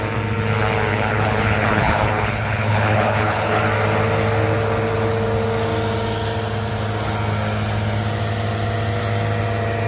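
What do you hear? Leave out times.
JR Forza 450 electric RC helicopter hovering: a steady whine from the motor and main rotor.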